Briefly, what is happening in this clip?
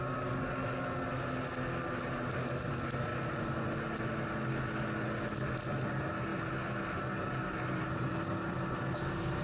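Snowmobile engine running steadily at an even pitch, heard from the rider's seat while riding along a snow trail.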